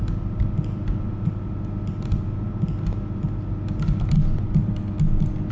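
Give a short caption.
Irregular clicks and taps of a computer keyboard and mouse, over a faint steady hum.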